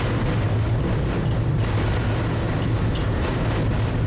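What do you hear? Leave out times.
Tatra-Yug T6B5 tram running, heard from on board: a steady low hum over continuous rolling rumble and rail noise.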